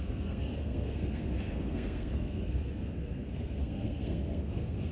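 A passing train: a steady, loud rumble, strongest in the deep lows, with no separate wheel clicks standing out.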